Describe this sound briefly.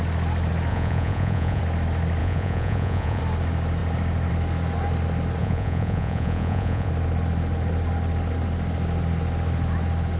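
Inboard diesel engine of a wooden abra water taxi running steadily underway: a loud, even low drone with a fast regular pulse, unchanged in speed throughout.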